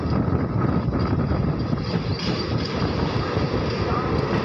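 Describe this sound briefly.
Passenger train coach running along the track, heard from the coach's open side: a steady, loud rumble of wheels on rails.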